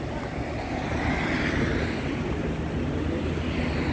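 Steady outdoor noise of traffic on the street alongside, with wind noise on the microphone.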